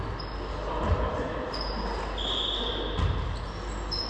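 A few dull thuds on a hardwood gym floor, about a second apart and irregular, and several brief high squeaks, over the steady echoing background of a large gym hall.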